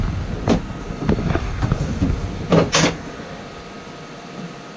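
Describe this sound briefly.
Handling noise of a rubber garden hose being fed into a boat locker.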